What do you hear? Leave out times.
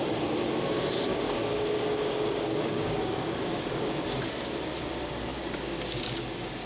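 Car engine and road noise heard from inside the moving car's cabin.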